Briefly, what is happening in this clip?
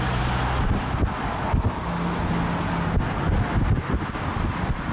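Rolls-Royce Trent 772B turbofans of an Airbus A330 at takeoff power as it climbs away: a steady, loud, deep rumble of jet noise, with wind buffeting the microphone.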